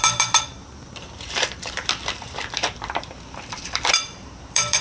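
Metal spoon clinking against a glass bowl in quick runs of four or five ringing taps, once at the start and again near the end, with lighter single clicks between. It is the sound of glitter being scooped from a plastic pouch and knocked off the spoon into the bowl.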